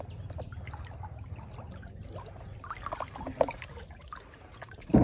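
Muddy pond water sloshing and trickling around a man wading chest-deep and working a net, with small splashes and a brief louder burst near the end.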